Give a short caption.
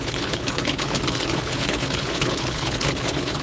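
Heavy rain pelting a car's windshield and roof, heard from inside the cabin while driving: a dense, steady patter of drops over the low hum of the car on the wet road.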